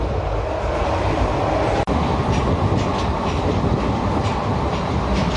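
Running noise inside a moving ICF passenger coach: a steady rumble with repeated clicks and clatter of the wheels over the rails, with a brief break about two seconds in.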